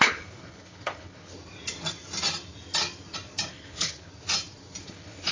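Metal tongs tossing sliced onions on a ridged grill pan: a dozen or so irregular clicks and scrapes of metal on the pan, the sharpest right at the start, over the onions sizzling.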